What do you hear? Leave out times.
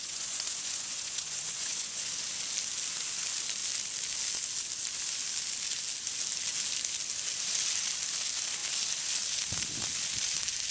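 Brush and grass fire burning close by: a steady hiss of flames with scattered small crackles and pops from burning shrubs and grass.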